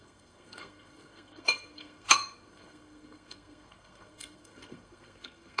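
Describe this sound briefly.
Metal spoon clinking and scraping against a glass bowl while eating, a handful of separate clinks.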